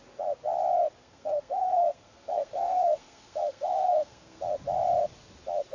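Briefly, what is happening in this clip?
Spotted dove cooing.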